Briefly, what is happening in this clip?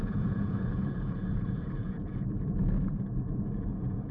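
Wind rushing over the microphone of a bicycle's handlebar-mounted camera.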